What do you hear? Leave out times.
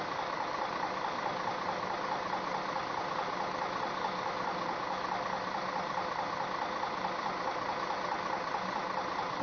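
A Mercedes-Benz Sprinter vacuum truck used for toilet servicing runs steadily while parked. Its sound carries a fast, even pulse.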